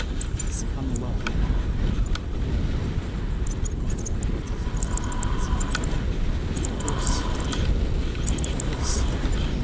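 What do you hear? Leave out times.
Wind rushing over the microphone on a paraglider in flight: a steady low rumble with no let-up.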